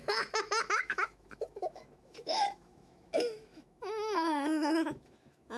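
A young boy laughing in a quick run of giggles, then short scattered vocal sounds and a high wavering 'aah'. Near the end a voice starts holding one long steady hummed or sung note.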